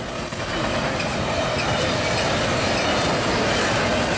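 Double-stack intermodal freight train's loaded well cars passing at speed: a steady, loud din of steel wheels running on the rails.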